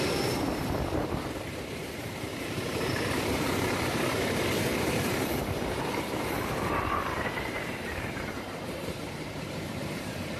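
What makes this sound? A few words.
passenger train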